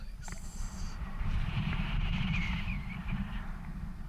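Wind buffeting an action camera's microphone as a rope jumper hangs swinging in his harness, the rush swelling louder in the middle. A short high-pitched squeal comes about half a second in.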